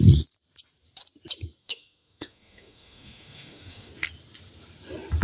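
Steady high-pitched insect chirring from the forest, with close rustling and rubbing from handling, loudest about half a second in and near the end.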